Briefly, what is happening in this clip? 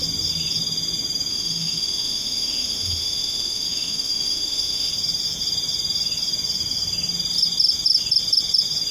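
Night-time tropical forest chorus of insects and frogs: a steady high-pitched trill.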